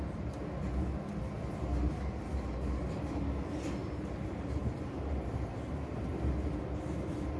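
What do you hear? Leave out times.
Inside a Hong Kong MTR M-Train car on the move: a steady rumble of wheels on rail with a faint motor tone that rises and falls slightly in pitch a few times.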